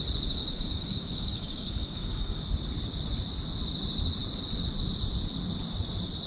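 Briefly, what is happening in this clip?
Crickets and other night insects chirping steadily, several trills at different pitches overlapping, the strongest a high, finely pulsing one.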